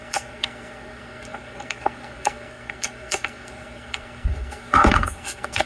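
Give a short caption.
Light clicks and taps of small holster hardware and tools being handled on a workbench.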